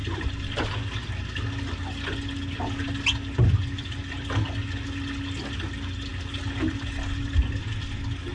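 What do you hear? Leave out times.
Seawater sloshing and gurgling against a boat's hull over a steady low mechanical hum.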